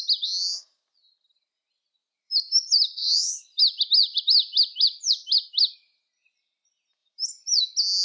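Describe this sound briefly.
Eastern crowned warbler singing.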